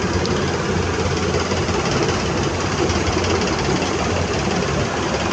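Steady mechanical hum and noise from a running motor or engine, even throughout with no distinct knocks or changes.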